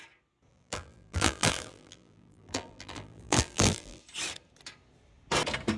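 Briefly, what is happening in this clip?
Sharp metallic clanks and clicks at irregular intervals, in small clusters: steel tools and fittings knocking against the perforated steel deck of a frame-straightening rack.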